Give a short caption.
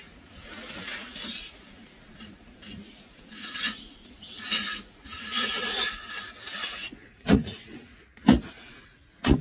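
Hand tools working pallet wood.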